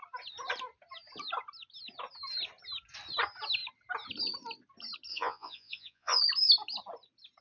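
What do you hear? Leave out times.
A flock of chickens and young chicks clucking and peeping, a dense run of short high calls that fall in pitch over lower clucks.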